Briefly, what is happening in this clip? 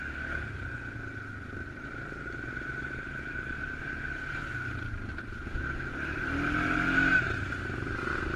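ATV engine running as the quad rides a rough trail, with a steady high whine throughout.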